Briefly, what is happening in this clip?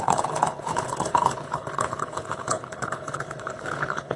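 Hot water poured from a kettle into a glass French press onto coffee grounds.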